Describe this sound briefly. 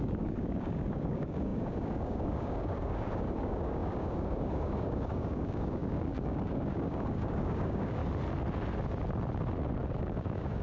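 Loud, steady wind rumble on the microphone, unbroken throughout.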